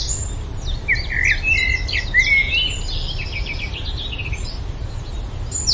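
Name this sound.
birds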